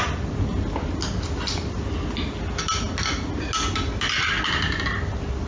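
Metal teaspoon clinking against the inside of a mug of cappuccino as it is stirred: a string of sharp clinks with a short scraping stretch about three and a half seconds in, then a sip near the end.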